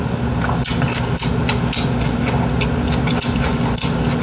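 Scattered faint clicks, about seven in four seconds and irregularly spaced, over a steady low room hum.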